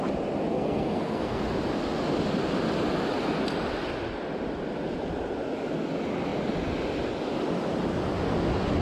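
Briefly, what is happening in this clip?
Surf breaking on a sand beach and washing up the shore, swelling and easing with each set of waves, with wind buffeting the microphone.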